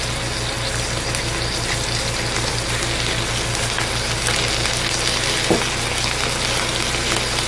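Pork steaks sizzling steadily on a hot griddle, with a few faint pops and a low steady hum underneath.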